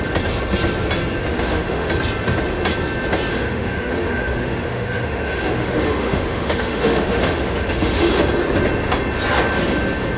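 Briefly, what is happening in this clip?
Freight train tank cars rolling past close by: a steady low rumble of steel wheels on rail, with clicks as the wheels cross rail joints.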